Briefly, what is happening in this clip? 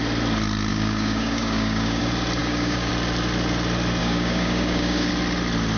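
Case 235 compact tractor's engine running steadily while the tractor drives through brush.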